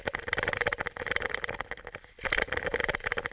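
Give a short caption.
Specialized downhill mountain bike ridden fast down a rough dirt trail: a constant rattle of many small knocks and clicks as the bike runs over bumps, over a steady rushing noise.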